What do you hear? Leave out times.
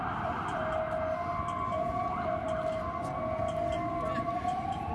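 A helicopter passes overhead with a steady noisy rotor sound.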